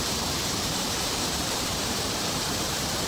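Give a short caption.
Waterfall in full spate and the churning water below it: a steady rush of water.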